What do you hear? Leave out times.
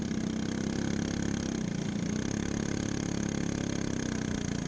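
Racing go-kart engines running, heard from onboard a kart.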